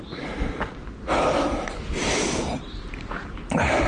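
A trail runner's heavy breathing, out of breath on a steep uphill climb: noisy exhalations about once a second, with a louder one near the end.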